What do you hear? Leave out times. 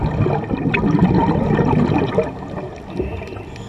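A scuba diver's open-circuit regulator breathing.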